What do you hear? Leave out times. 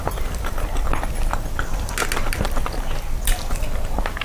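Close-miked chewing of a mouthful of rice and curry eaten by hand, with many small wet clicks and smacks of the mouth.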